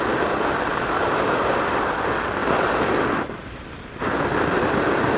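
Oxy-acetylene welding torch (Victor Journeyman Edge 2.0 with a #3 tip) hissing steadily with a neutral flame as it melts the puddle of an open-root butt weld in carbon steel. The hiss drops in level briefly twice: right at the start and a little past halfway.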